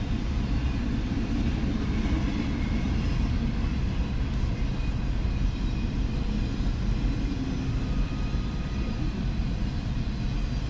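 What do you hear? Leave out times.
Steady low rumble of a car, heard from inside its cabin.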